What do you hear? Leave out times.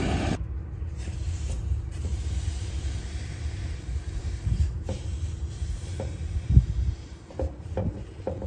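Brazing torch running with a steady loud hiss.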